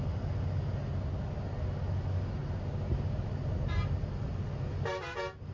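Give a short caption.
Diesel bus engine droning steadily in the cabin at highway speed.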